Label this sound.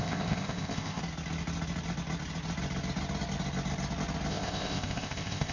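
outboard motor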